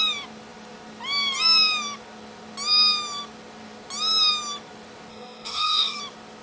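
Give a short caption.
Kittens meowing over and over.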